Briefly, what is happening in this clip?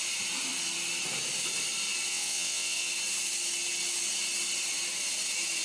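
Hydraulic metal swarf baling press running: a steady machine hum under a strong high hiss, holding an even level with no distinct strokes or impacts.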